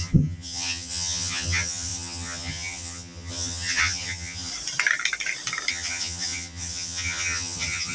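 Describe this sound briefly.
Aerosol spray paint can hissing in long bursts.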